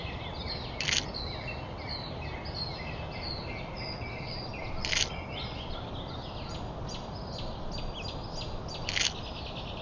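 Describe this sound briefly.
Birds chirping and singing in many short, repeated notes over a steady low background rush.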